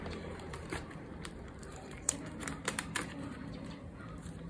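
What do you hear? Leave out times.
Photocards in clear plastic sleeves being handled.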